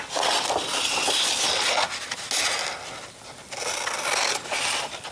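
Scissors cutting through a sheet of patterned designer series paper in a run of faint snips, with a short pause a little past the middle.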